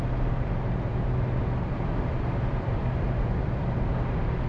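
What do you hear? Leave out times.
Car driving at a steady speed.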